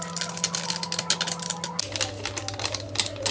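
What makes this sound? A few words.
plastic packet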